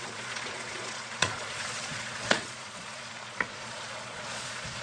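Green beans and onions sizzling in a hot skillet just after about half a cup of water has been poured in, a steady hiss broken by three sharp clicks about a second apart.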